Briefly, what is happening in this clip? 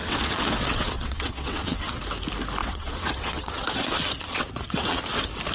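Black plastic sheeting and a plastic bag crinkling and rustling as hands rummage through them.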